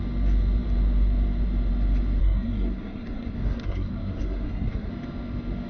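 Steady low rumble and hum of background room noise, with a few faint, sharp clicks scattered irregularly through it.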